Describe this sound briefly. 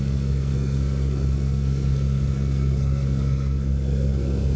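Inside the cabin of an LC-130 Hercules ski plane, its four turboprop engines give a loud, steady drone.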